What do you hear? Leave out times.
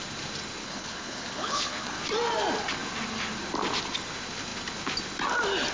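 Long tennis rally on clay.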